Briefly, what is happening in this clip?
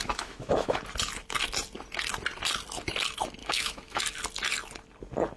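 A person eating roast chicken close to the microphone: bites and chewing in a quick, uneven run of clicks.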